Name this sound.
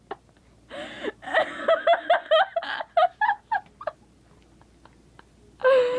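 laughter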